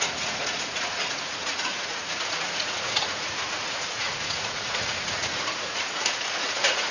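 Light rain easing off, a faint steady hiss with scattered single drops falling on wet leaves; one sharper drop near the end.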